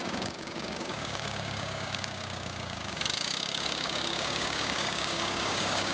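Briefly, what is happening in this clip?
Farm tractor engine running steadily as it pulls an antique grain binder cutting wheat, with the binder's moving parts clattering along with it.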